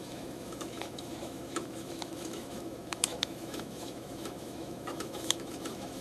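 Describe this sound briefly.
Scattered light metallic clicks and ticks as long-nose pliers and fingers turn a small metal panel counterclockwise on a Datamax O'Neil I-Class Mark II label printer, working it loose.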